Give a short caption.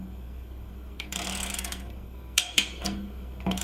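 Bike parts and hand tools being worked in a bike build.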